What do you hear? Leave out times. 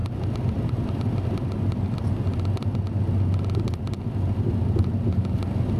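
Boeing 737 flight-deck noise during the landing roll.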